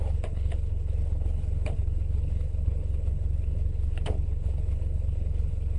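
Subaru rally car's flat-four engine idling steadily at the stage start, a low even rumble heard from inside the cabin, with a few brief sharp ticks.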